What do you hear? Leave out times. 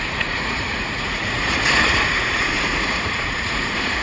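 River water rushing and splashing around a whitewater kayak in a rapid.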